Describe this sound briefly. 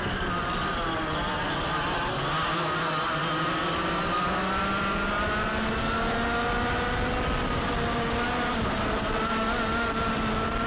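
Dirt kart engine at racing speed, heard from on board the kart, its pitch rising and falling with the throttle.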